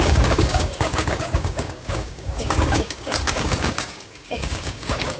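Racing pigeons cooing, with repeated sharp wing flaps as the birds beat their wings in hand.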